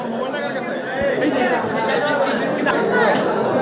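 A crowd of people talking over one another in a large hall, a dense babble of overlapping voices that grows louder about a second in.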